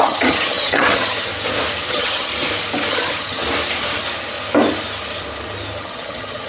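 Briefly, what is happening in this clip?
Onion-tomato masala sizzling in a pressure cooker while it is stirred, the utensil clicking and scraping against the pot.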